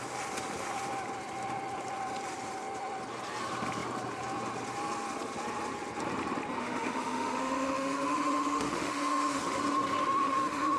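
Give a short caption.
Sur-Ron X electric dirt bike riding along a dirt trail.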